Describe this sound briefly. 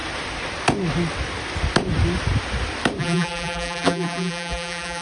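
Blade chopping into palmyra palm fruit (ice apple).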